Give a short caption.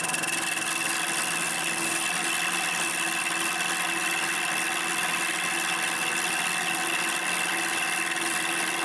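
Wood lathe running while hand-held turning tools cut into a spinning cherry post, giving a steady hiss of cutting over the motor hum. The pitch of the cut shifts a few times as the tool moves to a new spot.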